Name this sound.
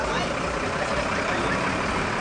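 siren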